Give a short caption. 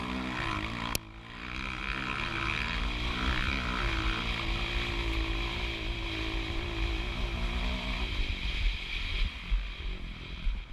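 Motocross bike engine heard from on board, revving hard and rising and falling in pitch through the gears, dropping off briefly several times as the throttle is closed.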